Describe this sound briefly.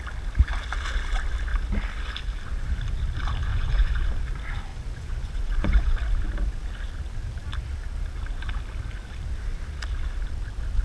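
Canoe being paddled: paddle blades dip and swish through the water in repeated strokes while water washes along the hull. A steady low wind rumble runs on the microphone, and there are a few light knocks.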